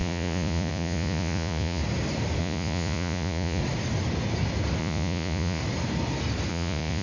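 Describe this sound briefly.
Loaded BOBR bottom-discharge hopper wagons of a freight train passing at speed: a steady rumble and rattle of steel wheels on the rails.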